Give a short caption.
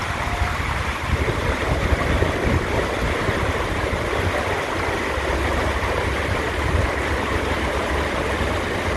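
Shallow river running over rocks and small rapids: a steady rush of flowing water.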